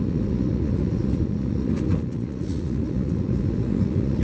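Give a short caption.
Steady low roar of engine and airflow noise inside the cabin of an Airbus A320neo climbing out shortly after takeoff, heard from a window seat over the wing.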